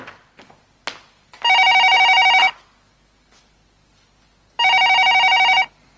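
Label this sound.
telephone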